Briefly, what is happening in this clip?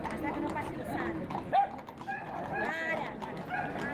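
A dog barking amid steady crowd chatter.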